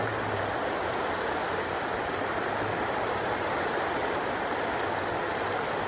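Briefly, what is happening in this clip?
Steady rush of a flowing river.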